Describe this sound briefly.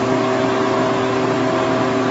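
Steady hum of a reef aquarium's water pumps and powerheads running, a few fixed tones over an even hiss.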